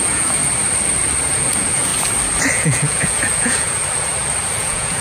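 Steady outdoor hiss with a continuous high-pitched insect drone, broken by a couple of brief soft sounds about halfway through.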